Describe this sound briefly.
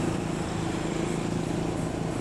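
Diesel engines of a heavy truck and a Mercedes-Benz OH 1626 coach running as they drive past and pull in, a steady low rumble.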